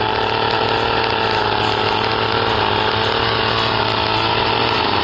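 Gasoline two-stroke chainsaw running steadily at high speed while its bar cuts into an upright log, its pitch holding nearly constant.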